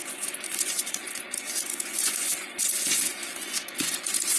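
A tangle of costume jewelry handled and pulled apart: glass seed beads, metal chains and stones clicking and rattling against each other in a quick, irregular run of small clicks.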